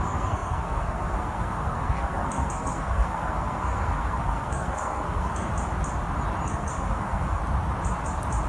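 Countryside ambience: a steady low rumble under short, high bird chirps that come in little clusters now and then.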